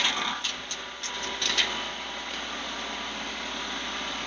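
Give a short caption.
Disc-type branch chipper running, with a steady machine noise broken by loud bursts of chipping and rattling as wood is chewed up and chips are blown out the chute.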